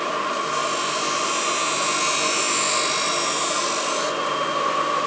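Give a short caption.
Puukko knife blade ground on the spinning wheel of a lamella sharpening machine: a harsh grinding hiss over the machine's steady whine, in two passes.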